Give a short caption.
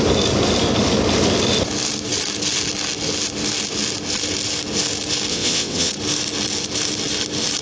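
Stick-welding arc from a 1/8-inch 7018 rod on an HTP Invertig 221 inverter in pulse mode (160 amps peak, DCEP, pulsing at 3 Hz), crackling steadily over a steady hum.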